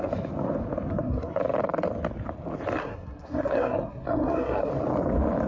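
Phone microphone rubbing and brushing against a fleece hoodie, with wind rumble. The noise swells and fades unevenly, with a few short clicks near the end.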